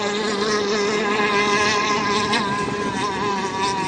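Radio-controlled racing boats' motors running at speed out on the water: a steady, high-pitched buzz whose pitch wavers slightly.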